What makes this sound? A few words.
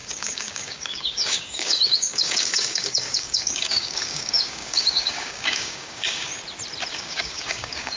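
songbird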